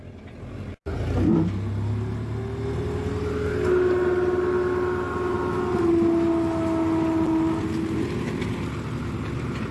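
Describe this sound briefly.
Sharp metal clanks and knocks as the tailgate locks and chains of a steel tipper trailer are worked open.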